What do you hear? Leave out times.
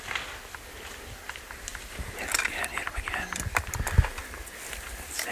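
A bow shot at a bull moose.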